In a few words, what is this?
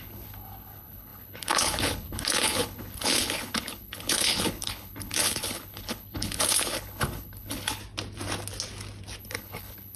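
crinkling material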